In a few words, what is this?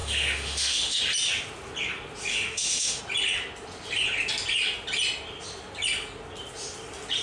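budgie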